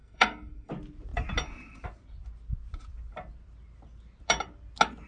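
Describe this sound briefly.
Irregular sharp metallic clinks and taps, about eight, a few of them ringing briefly, as the seal gland and new lip seals are worked onto the oiled chrome rod of a Ford 770B loader lift cylinder.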